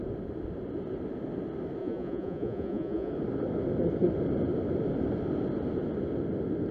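Ocean surf breaking and washing over sea rocks, with wind on the microphone: a steady rush of noise that swells a little about halfway through.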